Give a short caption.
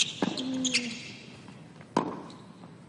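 Tennis rally on a hard court.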